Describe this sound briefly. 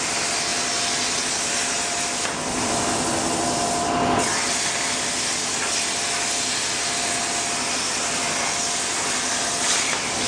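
CNC plasma cutter torch cutting 1.8 mm stainless steel sheet: the plasma arc gives a steady loud hiss with a faint steady tone under it. The hiss breaks off briefly a few times, as the arc stops between cuts and restarts.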